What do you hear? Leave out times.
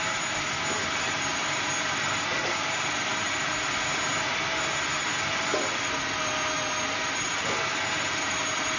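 Electric food processor's motor running steadily with a constant whine, its blade churning salted minced mackerel paste for pempek.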